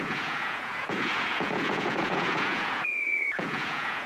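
Aerial fireworks going off: a steady crackle punctuated by several sharp bangs. About three seconds in, a short whistle falls slightly in pitch and ends in another bang.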